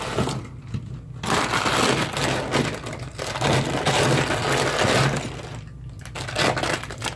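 Plastic packaging crinkling and rustling as parts wrapped in bags and bubble wrap are handled and pulled from a cardboard box, in two stretches with a short lull in between.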